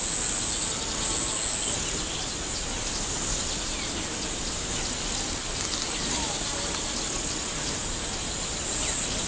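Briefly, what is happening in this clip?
Outdoor field ambience: a steady high-pitched insect trill over a soft hiss.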